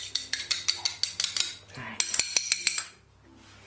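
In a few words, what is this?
egg beating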